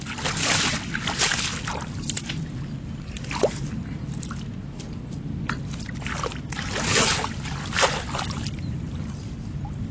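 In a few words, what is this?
water splashing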